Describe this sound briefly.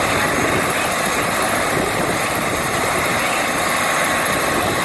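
Single-engine turbine helicopter, of the AS350 AStar type, running on the ground with its rotor turning ahead of lift-off: a steady rushing rotor and engine noise with a constant high turbine whine.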